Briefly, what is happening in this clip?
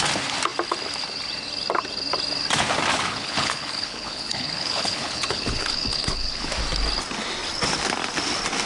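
Insects buzzing steadily at one high pitch, with frequent rustles, clicks and knocks close by and a few brief low rumbles.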